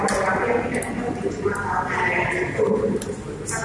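Speech: a person talking into a microphone over a sound system.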